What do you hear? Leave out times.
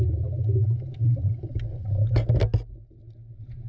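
Muffled underwater sound picked up by a submerged camera: a heavy low rumble of water with bubbling and gurgling crackles.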